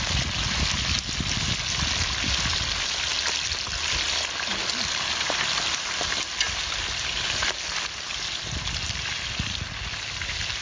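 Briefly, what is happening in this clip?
Chicken pieces deep-frying in hot oil in a wide aluminium pan.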